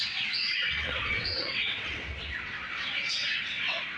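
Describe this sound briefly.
A flock of budgerigars chattering and chirping continuously while feeding together, with many overlapping high warbles and a few louder chirps.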